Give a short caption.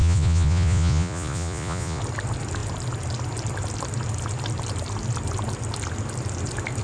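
Thick creamy curry gravy simmering in an open pan, with small scattered bubbling pops.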